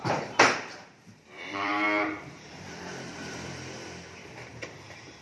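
A cow moos once, a pitched call of under a second about one and a half seconds in, then keeps lowing more quietly and low-pitched. Just before the moo come two sharp knocks, the second one the loudest sound.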